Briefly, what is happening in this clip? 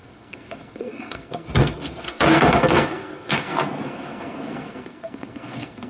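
Built-in wooden cabinet doors and drawers being opened and closed by hand.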